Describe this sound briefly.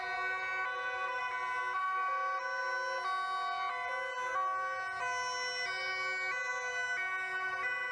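Several emergency-vehicle two-tone sirens sound at once, each alternating between a high and a low note, out of step with one another.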